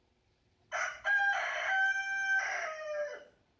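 A rooster crowing once, about a second in: one long call of some two and a half seconds whose pitch drops at the end.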